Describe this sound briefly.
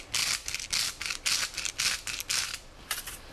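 Sea salt being ground from a grinder.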